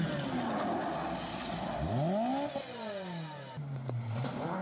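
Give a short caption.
Historic rally car engines at high revs, the pitch climbing and dropping sharply with throttle and gear changes.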